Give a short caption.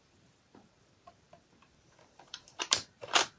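Plastic toy M1911 pistol being worked: a series of sharp plastic clacks as its slide is racked and mock shell casings are ejected.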